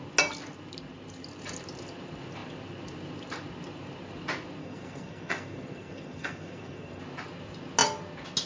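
Fresh green peas poured from a bowl into a stainless steel pot of broth, splashing and dripping into the liquid, over a steady hiss. A scattering of sharp clinks runs through it, the loudest bunched together near the end.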